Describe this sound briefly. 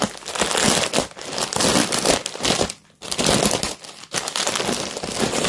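Plastic clothing packaging crinkling and tearing as it is handled and opened, in irregular bursts of rustling with short pauses between them, ending with a printed shirt being pulled out of it.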